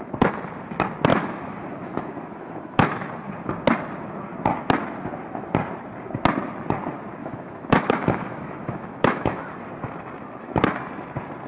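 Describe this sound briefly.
Aerial firework shells bursting in a steady barrage.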